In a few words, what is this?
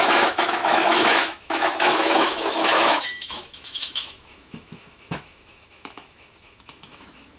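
kitchen utensils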